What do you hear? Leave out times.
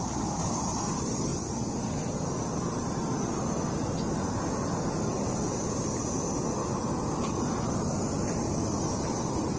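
Propane wand torch burning with a steady rush of flame, directed through a tin can onto weed-barrier fabric to burn planting holes.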